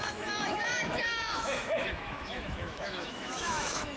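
Young players' high-pitched shouts and calls across a football pitch, with a sharp thud of the ball being kicked about two seconds in.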